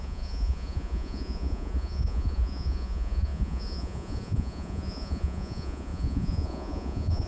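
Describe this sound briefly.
Crickets chirping in a steady, regular rhythm over the low, steady hum of the crane's engine.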